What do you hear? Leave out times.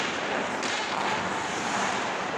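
Ice hockey skates scraping on rink ice, with thuds of puck and sticks against the boards.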